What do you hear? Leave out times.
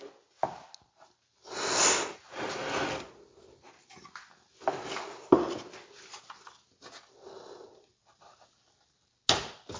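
Intermittent handling noise from adjusting a router on a wooden flattening sled, with no motor running.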